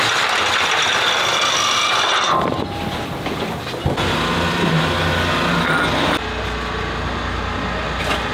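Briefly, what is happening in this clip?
Boat engine running steadily under two long rushes of noise as anchors are dropped and anchor line runs out over the side, with a brief shout in between.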